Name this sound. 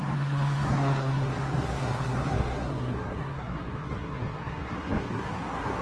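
vehicle engine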